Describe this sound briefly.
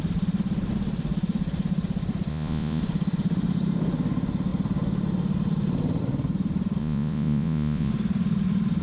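Racing kart engine heard onboard, running hard at racing speed, its pitch dipping and climbing again as the kart slows for corners and accelerates out.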